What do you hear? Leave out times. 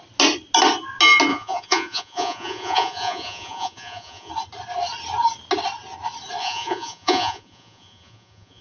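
Metal spoon stirring and scraping around a stainless steel pan of hot water with star anise pieces, in steady repeated strokes.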